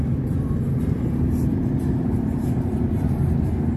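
Car engine and tyre noise heard from inside the cabin while driving on a highway: a steady low rumble with a constant hum, which changes slightly about three and a half seconds in.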